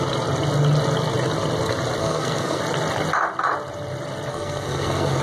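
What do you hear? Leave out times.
Tomato masala sizzling steadily in oil in a pot, the oil having separated from the tomatoes.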